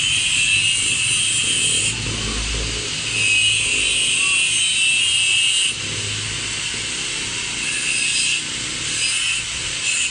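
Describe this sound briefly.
A hand tool scraping the metal tube header of a radiator core: patches of steady rasping.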